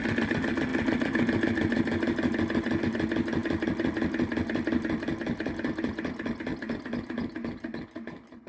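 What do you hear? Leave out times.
RETROL VE-01 crossbeam vacuum (flame-eater) model engine running on its first run.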